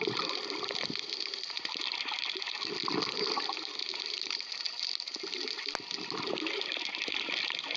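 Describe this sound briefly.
Underwater sound picked up through a camera housing: a steady crackling hiss full of tiny ticks.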